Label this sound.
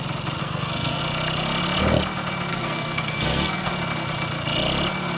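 motorcycle engine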